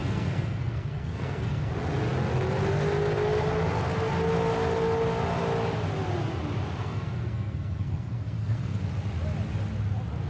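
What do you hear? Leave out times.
Demolition derby vehicle engines running over a steady low rumble.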